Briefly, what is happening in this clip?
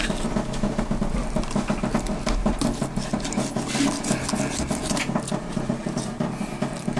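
Fillet knife cutting and scraping through a small sunfish on a cutting board, with a few sharp taps and clicks of the blade.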